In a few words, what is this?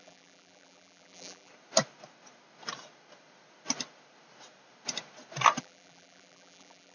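computer mouse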